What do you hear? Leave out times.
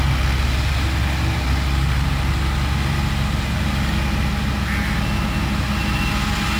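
Claas Jaguar self-propelled forage harvester working at full load, its chopper and blower whirring loudly over the diesel engine.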